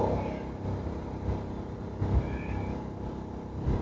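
MAXPEEDINGRODS MXR6250iE inverter generator running steadily at about half load, heard from some distance. A few low bumps come about two and a half seconds in and again near the end.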